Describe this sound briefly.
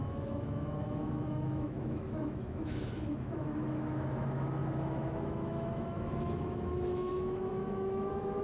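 VMZ-5298.01 Avangard trolleybus heard from inside the cabin while under way.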